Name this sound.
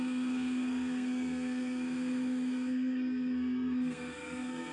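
hydraulic pump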